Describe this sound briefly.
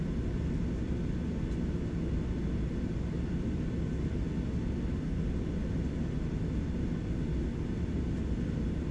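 Cabin noise of a Boeing 737-800 taxiing, heard from a window seat over the wing: a steady low rumble from its CFM56-7B jet engines at taxi power, with faint steady whining tones above it.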